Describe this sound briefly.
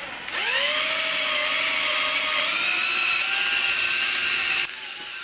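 Electric drill fitted with a foam polishing pad, buffing a painted steel bicycle frame.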